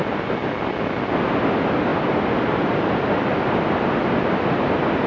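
Loud, steady hiss of radio static on a 2-metre FM amateur radio receiver, with no readable voice in it.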